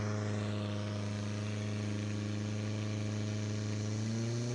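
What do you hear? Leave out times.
Portable fire pump's engine running at high, steady revs while the pump drives water through the hoses to the spraying jets.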